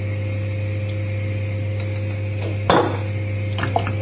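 A single sharp knock of a kitchen utensil against a saucepan about three seconds in, then a few lighter knocks near the end as a wooden spoon starts stirring sauce in the pan, over a steady low hum.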